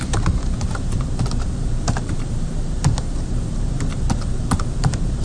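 Typing on a computer keyboard: irregular, scattered key clicks, with one louder keystroke a little past the middle.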